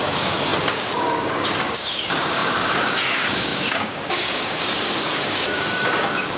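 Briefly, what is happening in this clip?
Loud factory machinery noise with hiss and whirring.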